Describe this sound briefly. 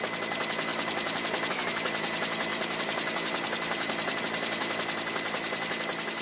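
Helicopter rotor chop.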